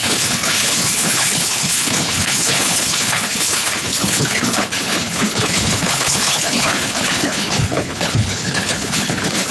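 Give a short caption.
An office building shaking in a strong earthquake: a continuous rattling rumble full of knocks and clatter.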